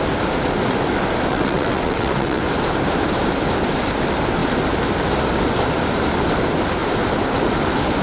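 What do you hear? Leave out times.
Turbulent white water churning up from a river outflow, rushing steadily and loudly.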